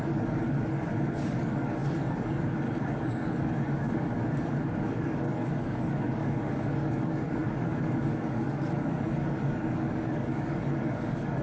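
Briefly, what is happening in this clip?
Camp Chef pellet smoker running with a steady low hum and whir from its fan.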